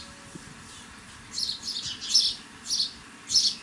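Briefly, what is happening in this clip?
House sparrow chirping.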